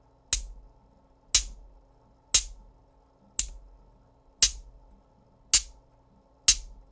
Sound effects > Objects / House appliances
TOYMisc-Blue Snowball Microphone, CU Buzzing Noisemaker Magnets, Clack, Click Nicholas Judy TDC
Buzzing noisemaker magnets clacking or clicking together.
buzzing-noisemaker-magnets, Blue-brand, together, click, clack, Blue-Snowball